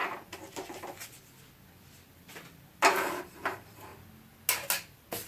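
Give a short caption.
Two white three-compartment serving trays being set down and shifted on a table: a string of light knocks and clatters.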